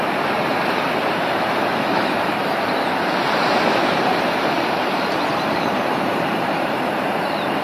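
Steady rushing noise of wind and surf on an exposed coast, with a few faint high chirps about halfway through and near the end.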